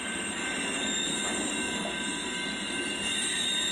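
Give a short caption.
Freight train of covered hopper cars rolling past at a grade crossing: a loud, steady rumble of steel wheels on rail with high-pitched wheel squeal held throughout.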